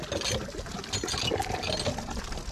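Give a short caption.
Water pouring and splashing in repeated dousings, with short sharp splashes and a gurgling pitch that slides down as it runs.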